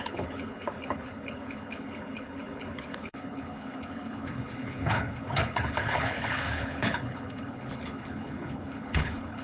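Lidded metal roasting pan and oven rack being pushed into the oven: a few light clinks about half a second in, then several metal clanks with a scrape between about four and a half and seven seconds in, and the oven door shutting with a thud near the end. A faint, even ticking and a low steady hum run throughout.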